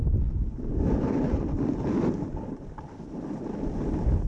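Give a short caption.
Wind rushing over an action camera's microphone while riding down a groomed ski slope, mixed with the hiss of a snowboard sliding over snow; the noise swells and fades several times as the board turns.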